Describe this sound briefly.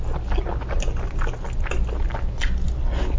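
Close-miked chewing of spicy stir-fried pork and thick glass noodles: a run of wet mouth clicks and smacks.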